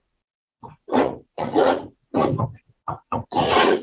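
A chalkboard being wiped with a long-handled board wiper: a series of short scrubbing sweeps, about six in four seconds, the last one longest and loudest.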